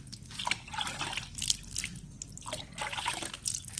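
Water poured by hand into the mouth of a glass bottle, spilling and splashing over it onto concrete, in a run of irregular splashes and drips.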